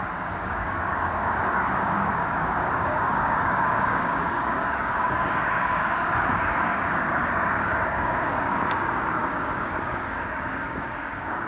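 Road traffic: a steady rush of tyre noise from passing cars that swells in the middle and then eases.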